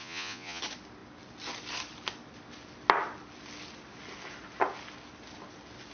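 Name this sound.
microwave oven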